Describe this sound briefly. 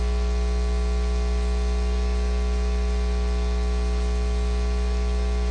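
Steady electrical mains hum, a low drone with a buzzy stack of overtones, unchanging throughout.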